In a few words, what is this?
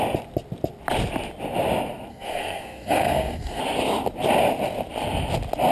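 breathing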